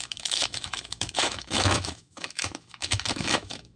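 Foil wrapper of a Panini Certified trading-card pack being torn open and crinkled by hand: a quick, irregular run of sharp crackles and rips.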